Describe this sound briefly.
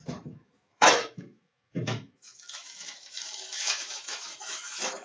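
A few sharp clacks of a metal card tin and its lid on a glass counter.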